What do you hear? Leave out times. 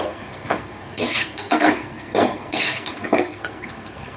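Slotted metal spatula scraping and clinking against a metal kadai while stir-frying moringa leaves, in irregular bursts with short pauses between them.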